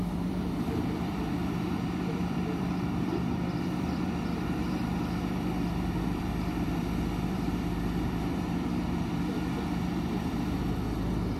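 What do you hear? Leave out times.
Hidromek HMK 230LC crawler excavator's diesel engine running steadily with a low hum while it digs.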